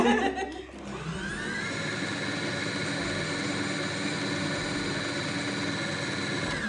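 Brief laughter, then an electric stand mixer's motor starts about a second in with a rising whine, runs steadily beating the cake batter, and slows to a stop near the end.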